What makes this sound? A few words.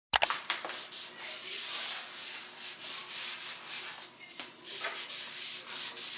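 wiping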